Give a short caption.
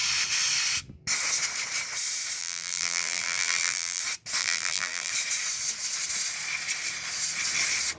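Aerosol carburettor cleaner spraying through its straw nozzle onto a motorcycle fuel pump's mesh filter, flushing out dirt and water. It hisses in long bursts.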